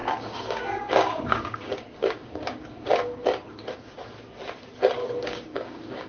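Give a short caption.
Close-miked biting and chewing of dry grey eating clay: a run of sharp, irregular crunches as the brittle chunks crack and break up in the mouth.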